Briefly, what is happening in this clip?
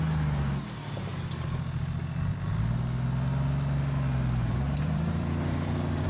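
Off-road SUV engine running under load as the vehicle crawls across a steep slope, its revs changing.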